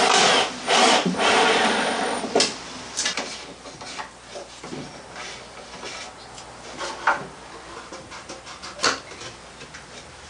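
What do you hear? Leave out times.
Wooden knocks and rubbing as plywood bins are handled and fitted.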